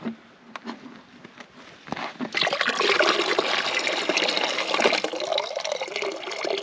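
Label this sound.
pouring water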